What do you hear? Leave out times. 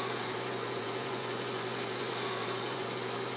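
Airbrush compressor running with a steady hum, and an airbrush hissing as it sprays primer at about 24 psi.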